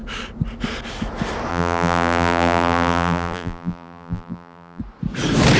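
A long whoosh of noise swells up and fades away over about two seconds, with scattered short clicks around it, and a second, shorter whoosh comes in near the end.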